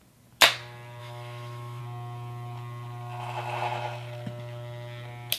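Corded electric hair clippers switched on with a click about half a second in, buzzing steadily and a little louder in the middle, then switched off with a click near the end.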